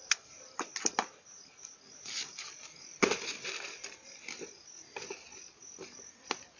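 Thin plastic kite sheet crinkling and rustling as it is handled and taped, with a few short sharp clicks scattered through.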